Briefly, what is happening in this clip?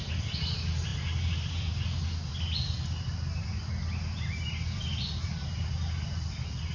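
Outdoor ambience of birds chirping: short high calls scattered throughout, over a steady low rumble.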